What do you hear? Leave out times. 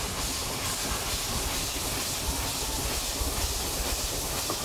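Real 0-4-0 steam locomotive approaching, with a loud, steady hiss of steam venting from its cylinders.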